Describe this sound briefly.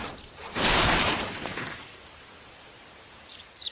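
A car crashing as it tumbles down a dusty hillside.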